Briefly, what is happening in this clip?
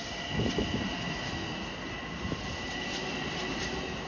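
A Long Island Rail Road Bombardier M7 electric multiple-unit train running into the station and slowing alongside the platform.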